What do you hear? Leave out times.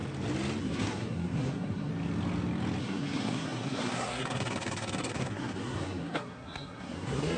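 Several demolition derby minivan engines running and revving over one another, their pitch rising and falling.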